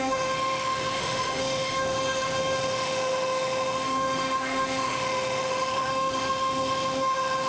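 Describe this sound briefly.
Patriot 4x8 CNC router's 5 hp HSD spindle running at high speed as it cuts a groove in a sheet on the vacuum table.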